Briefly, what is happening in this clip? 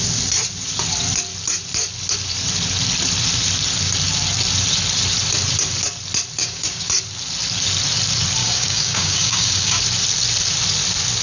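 Tomatoes, onion and garlic sizzling with miso paste in a hot metal wok while a metal spoon stirs and scrapes the pan.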